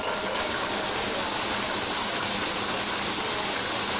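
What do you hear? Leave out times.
A spoon scraping and knocking against a large metal pan as a curry is stirred, each knock leaving a short ring from the pan, over the sizzle of the curry cooking.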